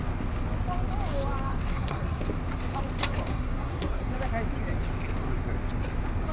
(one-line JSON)
{"title": "頭城鎮新建里, Yilan County - At the roadside", "date": "2014-07-26 17:56:00", "description": "Fishing in the stream, Traffic Sound\nSony PCM D50+ Soundman OKM II", "latitude": "24.85", "longitude": "121.82", "altitude": "2", "timezone": "Asia/Taipei"}